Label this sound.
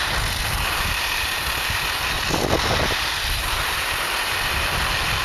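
skiing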